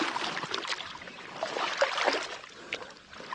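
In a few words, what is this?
wading footsteps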